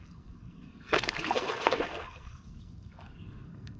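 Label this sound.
water splash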